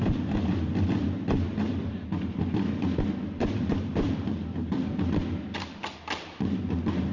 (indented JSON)
{
  "title": "Feltre (Belluno) Italy",
  "date": "2010-08-16 23:01:00",
  "description": "Palio di Feltre (7 agosto 2010): tamburi e rullanti accompagnano gli sbandieratori delle contrade.",
  "latitude": "46.02",
  "longitude": "11.91",
  "timezone": "Europe/Berlin"
}